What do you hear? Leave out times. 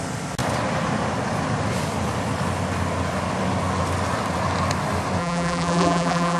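A front-engine dragster's engine at full throttle as it launches and runs down the drag strip.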